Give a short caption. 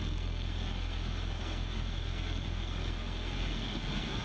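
Steady drone of a Citabria light aircraft's engine and propeller in level flight, mixed with the rush of wind over a camera mounted outside the plane.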